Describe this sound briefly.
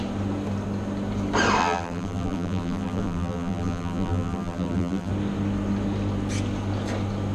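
Hand-wiping a dirt bike's plastics with a sponge: faint rubbing and scattered light clicks over a steady low machine hum.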